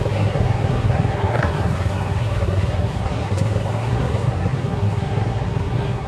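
Steady low rumble of outdoor background noise, with a faint short rising chirp about one and a half seconds in.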